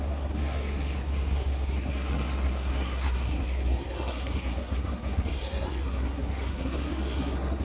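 Several small birds chirping and calling, with a few quick high trills, over a steady low rumble. A faint low tone rises slowly near the end.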